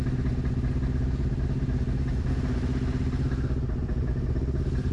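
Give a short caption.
ATV engine running steadily.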